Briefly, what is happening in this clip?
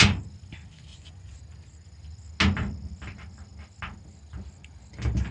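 Sharp knocks of a metal screw and drill bit against corrugated sheet-metal siding as the screw is set in place.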